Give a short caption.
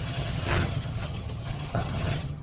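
A hand working in a plastic kitchen container: light rustling and scraping, with three soft knocks.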